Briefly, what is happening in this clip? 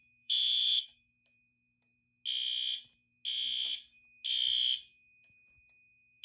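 Fire alarm horns sounding the temporal-3 evacuation pattern: groups of three shrill beeps with a pause between groups, repeating steadily. The system is in alarm from a pulled manual pull station.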